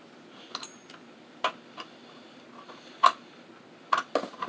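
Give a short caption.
Scattered clicks and knocks of an electric plug being fumbled and twisted into a wall socket.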